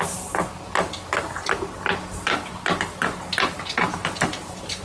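Hard plastic toy figurines tapping and clacking on a tabletop as they are moved by hand, about two to three taps a second, with a short hiss near the end.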